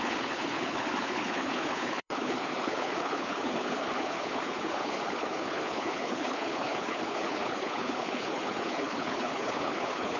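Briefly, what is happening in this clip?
Small rocky stream running and splashing over stones in a steady rush of water.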